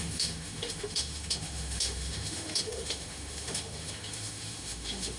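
Chopped onion and garlic sizzling in hot oil in an electric pan, with sharp clicks scattered through it, a couple of them standing out loudly.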